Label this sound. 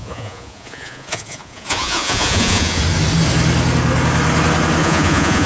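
car engine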